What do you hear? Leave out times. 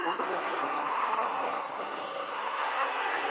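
Airbus A320-214's CFM56-5B turbofan engines running at takeoff thrust as the airliner accelerates down the runway.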